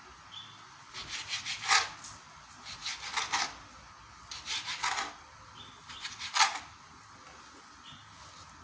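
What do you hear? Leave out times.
Kitchen knife slicing through rolls of raw minced meat down onto a plastic cutting board, in five quick runs of several scraping strokes each.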